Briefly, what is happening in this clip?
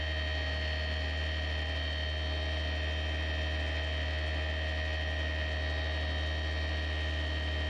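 Electric guitar feedback through amplifiers, held as a steady drone of several sustained tones over a low hum.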